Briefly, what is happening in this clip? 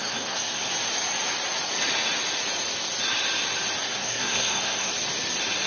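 CNC torch cutting mild steel plate.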